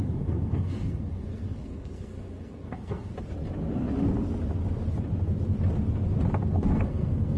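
Volkswagen Caddy heard from inside the cabin while driving slowly: a steady low engine and road rumble that eases off briefly and then builds again, with a light knock about six and a half seconds in.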